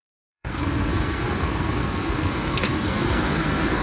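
Motor vehicle running with a steady low rumble of engine and road noise, cut off completely for about half a second just after the start.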